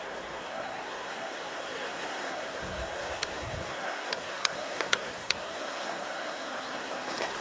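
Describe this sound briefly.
Taiga river water rushing steadily.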